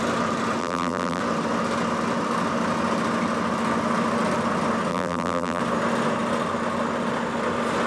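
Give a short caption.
Diesel engine of a Peterbilt semi truck idling steadily.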